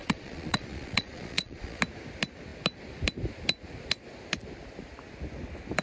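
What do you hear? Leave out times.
Geological hammer striking a hand-held rock.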